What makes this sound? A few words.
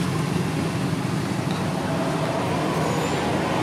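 vehicle engine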